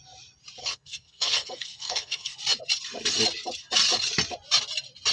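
A metal rod scraping and digging into a dry sand-and-soil floor, in repeated irregular scratching strokes that start about half a second in.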